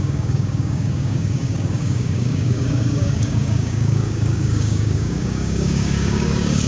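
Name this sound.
engine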